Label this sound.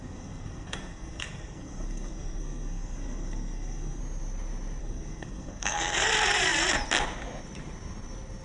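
drill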